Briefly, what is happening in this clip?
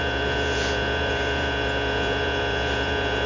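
Mini benchtop centrifuge running at speed with its rotor loaded with blood tubes.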